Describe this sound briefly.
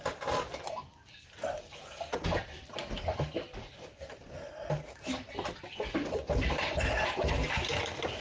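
Plumbing fittings at a well pressure tank being worked by hand: scattered clinks and scrapes.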